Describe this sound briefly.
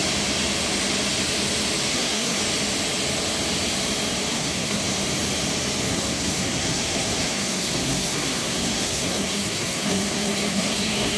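Steady jet noise on an airport apron: an even rush with a low hum under it, holding level without a break.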